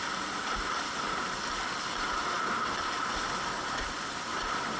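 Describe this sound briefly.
Windsurf board sailing over water.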